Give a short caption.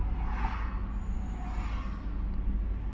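Steady low engine and road rumble inside the cab of a moving delivery van.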